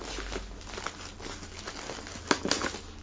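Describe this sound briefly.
Clear plastic shrink-wrap being torn and peeled off a cardboard box, crinkling and crackling irregularly throughout, with a few louder crackles.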